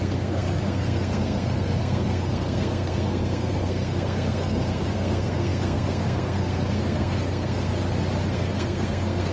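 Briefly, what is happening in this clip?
Commercial atta chakki flour mill running and grinding wheat into flour: a steady low hum under a dense rushing noise.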